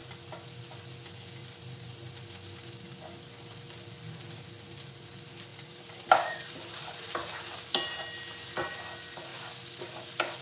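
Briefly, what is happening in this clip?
Chopped red bell pepper and shallot sizzling as they sauté in a nonstick frying pan and are stirred, with a few sharp clicks of the utensil against the pan.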